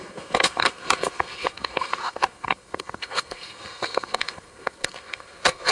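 A run of loud, irregular sharp clicks and cracks, clustered about half a second in and again near the end.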